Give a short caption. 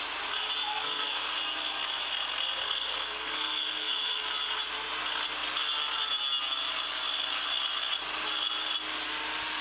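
Angle grinder with a hoof-trimming disc running and grinding cattle hoof horn: a steady high whine with a rasping texture.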